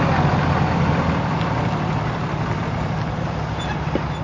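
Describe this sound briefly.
A motor vehicle's engine running steadily at low speed, its low hum slowly fading.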